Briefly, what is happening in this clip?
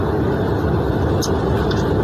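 Steady low vehicle rumble, with a few faint clicks over it.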